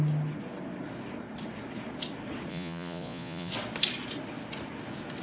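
Gold bangles and rings clinking faintly against each other as they are handled, in a few light metallic clicks, with a small cluster around three and a half seconds in.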